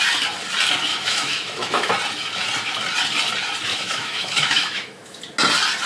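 A metal spoon stirring brine in a stainless steel pot, scraping and clicking against the pot, followed by one sharp knock near the end.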